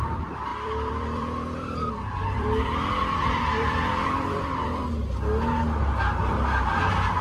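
Car engine revving up and down while the tyres skid across the pavement in a drift, with a continuous hiss of tyre noise under the changing engine note.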